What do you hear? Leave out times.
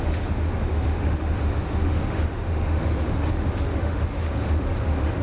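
Steady, loud low roar of roast-meat shop kitchen background noise, with a few faint clicks and clinks scattered through it.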